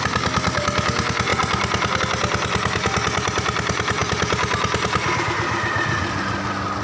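Diesel engine driving an irrigation water pump, running with a fast, even chugging beat over the rush of water from the outlet. From about five and a half seconds in, the beat softens and a whine falls in pitch as the engine slows down.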